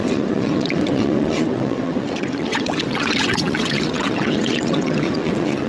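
Steady wash of seawater. A cluster of small clicks and rattles comes about two and a half to three and a half seconds in.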